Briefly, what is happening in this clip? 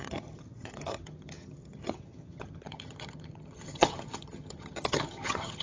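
Small cardboard box being torn open by hand at its top flap.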